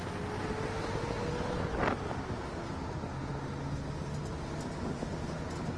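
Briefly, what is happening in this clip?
A vehicle engine running while driving.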